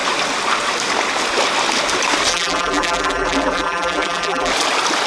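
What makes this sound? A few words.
stream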